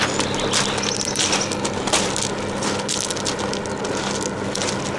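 Footsteps crunching over beach pebbles, the small stones clicking and shifting underfoot about once a second.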